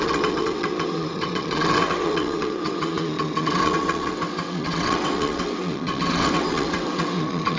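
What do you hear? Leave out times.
A 1972 Yamaha G7S's 80cc single-cylinder two-stroke engine running just after a cold start on choke, its speed wavering a little. It is running steadily with the usual two-stroke buzz.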